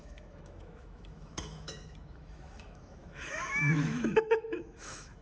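A metal spoon clinks on a ceramic plate a couple of times. About halfway through, a man gives a drawn-out wordless vocal reaction, with a few more clinks near its end.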